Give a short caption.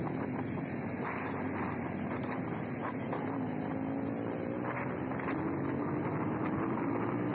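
Motorcycle engine running at road speed, its pitch rising and falling with the throttle, under heavy wind noise buffeting the microphone.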